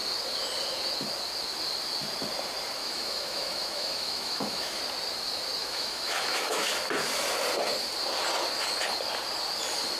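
Insects singing in a steady high-pitched trill, with a few short clicks, most of them about six to seven seconds in.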